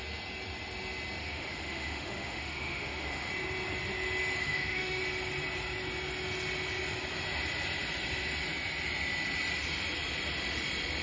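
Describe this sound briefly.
Jet airliner's engines running as it moves along the runway.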